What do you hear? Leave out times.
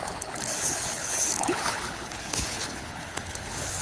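A fish shot with a tethered slingshot arrow thrashing and splashing at the surface of shallow water as it is drawn in on the line.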